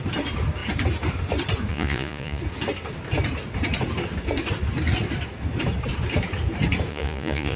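Freight train hopper wagons rolling past: a steady low rumble of wheels on rail, with irregular metallic clicking and clanking from the wheels and couplings.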